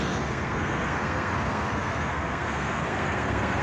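Steady traffic noise from a toll road: the tyres and engines of cars and buses passing at speed blend into a continuous rushing sound.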